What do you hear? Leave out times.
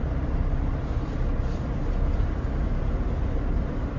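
Steady low rumble of a car's road and engine noise heard inside the cabin while driving.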